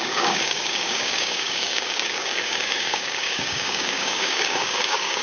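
Floured beef strips sizzling steadily as they fry in a 14-inch cast iron Dutch oven, with a few light scrapes and clicks of a metal slotted spatula turning the meat.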